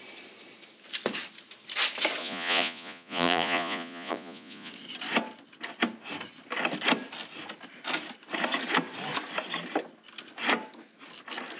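Feeler gauge and wrench working at the exhaust valve rocker of a Honda EU3000i generator engine: irregular metal clicks, taps and scraping as the exhaust valve lash, which was a little tight, is reset.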